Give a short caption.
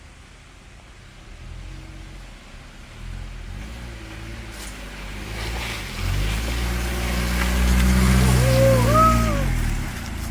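Four-wheel-drive SUV engine labouring up a muddy, rutted dirt track, its pitch rising and falling with the throttle as it nears and growing loud.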